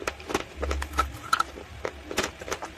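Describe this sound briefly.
Close-up crunching and chewing of slate-pencil pieces coated in a wet creamy paste.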